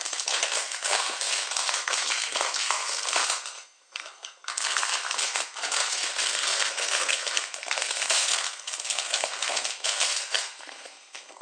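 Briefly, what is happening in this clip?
Clear plastic packaging bag crinkling and crackling as it is handled and pulled open around a speedcube, with a small cardboard box being handled.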